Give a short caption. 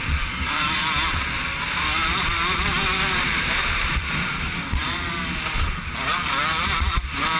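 85cc two-stroke motocross bike engine revving up and dropping back over and over as it is ridden.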